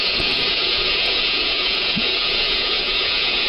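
Shortwave receiver static from a Perseus software-defined receiver in AM mode, fed by a Bonito Boni-Whip active antenna: a steady hiss with no station audible.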